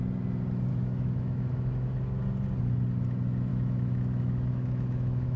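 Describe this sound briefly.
1995 Cummins 12-valve inline-six turbo diesel heard from inside the cab while driving.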